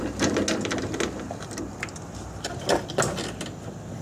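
Ratchet wrench clicking in short, irregular runs while loosening a 12 mm fastener, with one louder knock about three seconds in.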